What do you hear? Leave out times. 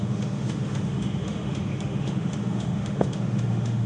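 Electric countertop oven running while it bakes.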